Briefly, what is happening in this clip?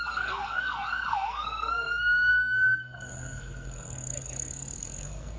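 Emergency vehicle siren wailing, its pitch rising and falling slowly.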